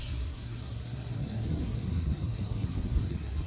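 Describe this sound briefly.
Stretched Blade Fusion 480 (550-size) electric RC helicopter flying at a distance. Its motor and rotor give a thin whine that drifts in pitch as it moves.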